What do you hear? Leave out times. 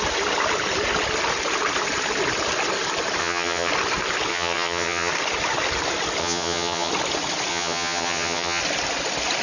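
Steady rushing of water falling and running in a mountain waterfall.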